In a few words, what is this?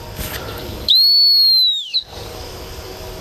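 whistle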